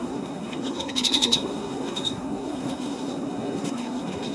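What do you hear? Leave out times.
Pine siskins twittering.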